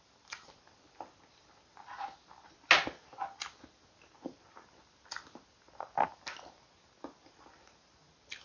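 Close-up eating sounds of someone chewing soft sweet potato and avocado: wet mouth smacks and chewing, broken by scattered short clicks. The sharpest click comes about two and a half seconds in.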